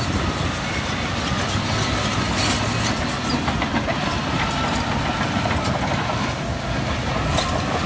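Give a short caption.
Crawler bulldozer's diesel engine running, with its steel tracks clanking and a wavering squeal that rises and falls.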